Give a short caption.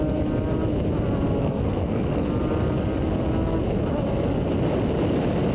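Off-road race truck running at speed on a dirt track, with heavy wind and road rush on a bonnet-mounted camera.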